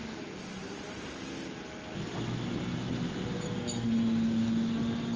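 Forklift and truck-mounted crane engines running steadily, the engine note getting louder and higher from about two seconds in as the heavy load is pushed into the container.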